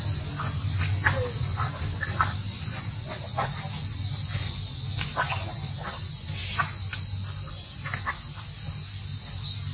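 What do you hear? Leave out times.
Steady high-pitched drone of insects, with a low steady hum underneath and scattered short ticks and rustles.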